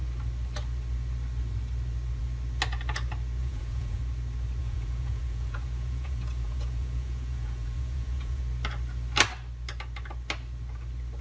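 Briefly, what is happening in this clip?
Small, scattered clicks and ticks of a screwdriver working the screws out of the back of a radio's case.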